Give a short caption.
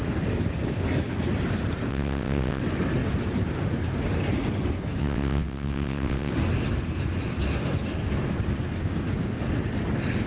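Double-stack container freight train rolling past close by, a steady rumble with wheels clicking over the rail joints.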